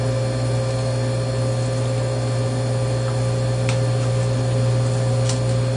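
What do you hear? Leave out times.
Steady low electrical hum of a running chest freezer, with a few faint clicks of handling.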